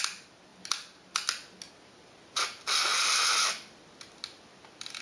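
Toy car making a noise: a run of sharp plastic clicks and rattles, with a loud hissing whir lasting under a second about three seconds in.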